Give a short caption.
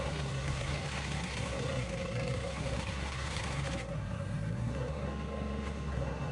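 Work boat's engine driving the hydraulic boom cutter as it trims tree limbs.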